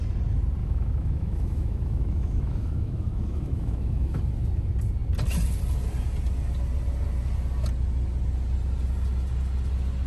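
Steady low rumble of a car's engine and tyres heard from inside the cabin while the car rolls slowly through a motorway toll booth, with a short clatter about halfway through.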